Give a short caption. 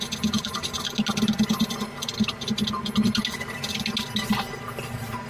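Old, rock-hard thermal paste being rubbed and scraped off a graphics card's GPU die: a fast, uneven run of small scratchy clicks.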